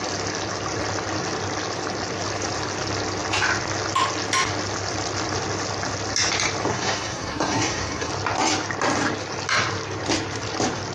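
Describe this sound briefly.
Watery mushroom gravy bubbling and sizzling steadily in an aluminium kadai.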